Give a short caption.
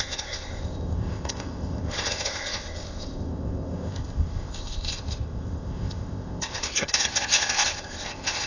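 A bundle of stiff wires dragged across a corrugated metal pipe, giving a hissing metallic scrape in about six separate strokes.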